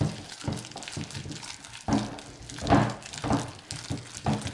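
Silicone spatula stirring thick, sticky slime loaded with sequins and beads in a bowl: irregular wet squishing and small clicks, with a few stronger strokes about two and three seconds in. The slime is thickening as the contact lens solution and baking soda activator mixes into the glue.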